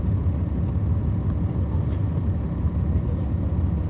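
The Cummins ISL9 diesel engine of a 2010 NABI 40-SFW transit bus, heard from the rear of the cabin, running with a steady deep rumble. A brief faint high chirp comes about two seconds in.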